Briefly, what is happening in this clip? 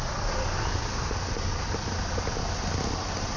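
Semi truck's diesel engine idling as a steady low rumble.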